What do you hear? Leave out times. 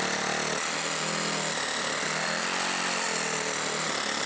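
DeWalt Atomic DCS369 20V brushless compact reciprocating saw running continuously, its 12-inch Diablo pruning blade sawing back and forth through a thick log.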